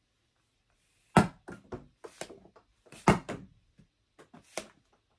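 Nerf air pump gun firing: two sharp pops about two seconds apart, each followed by a few lighter knocks and taps.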